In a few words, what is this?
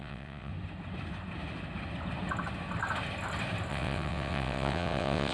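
train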